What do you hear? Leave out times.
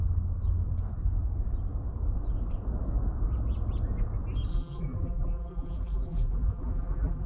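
Birds chirping with short, high calls repeated throughout, over a steady low rumble.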